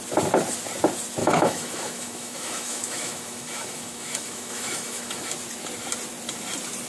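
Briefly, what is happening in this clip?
A run of light metal clicks and knocks from a steel bar being worked into a motorcycle flywheel assembly on a bench.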